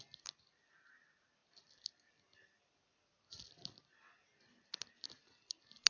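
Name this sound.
handling noise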